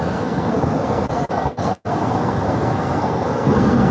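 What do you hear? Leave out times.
Car cabin noise while driving: steady road and engine noise.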